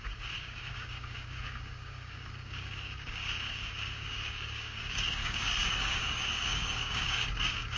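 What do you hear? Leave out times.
A vehicle engine running steadily, a low hum under loud rushing wind noise, as when riding a motorcycle at speed.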